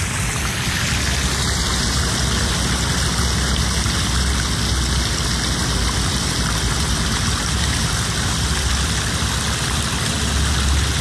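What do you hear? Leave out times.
Small rock waterfall of a koi pond running steadily.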